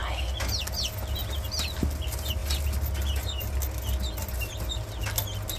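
Jumbo brown Coturnix quail calling, with many short, high chirps scattered throughout over a low rumble.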